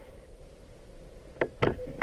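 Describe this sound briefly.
Sharp knocks and clicks of handling in a kayak.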